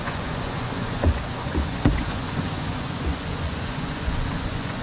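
Steady rush of a small waterfall and wind over the water. A canoe paddle knocks and splashes several times.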